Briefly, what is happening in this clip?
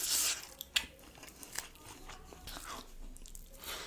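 A person biting and tearing meat off a chicken piece on the bone and chewing it, with irregular wet mouth clicks and smacks.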